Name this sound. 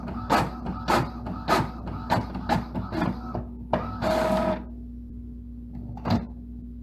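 printer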